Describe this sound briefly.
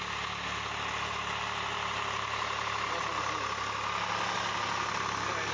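Diesel farm tractor engine running steadily as it pulls a trolley loaded with soil, growing louder as it draws close and comes alongside.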